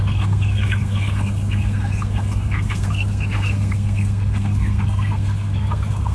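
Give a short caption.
A large flock of broiler chickens clucking continuously, many short calls overlapping, over a steady low hum.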